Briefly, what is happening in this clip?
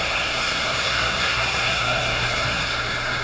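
A faint, steady mechanical hum and whir, like a distant motor running, holding several fixed tones from a low hum up to a high whine.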